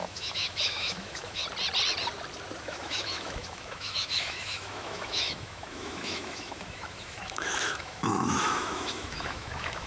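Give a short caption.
Wild birds calling outdoors: a couple of longer calls.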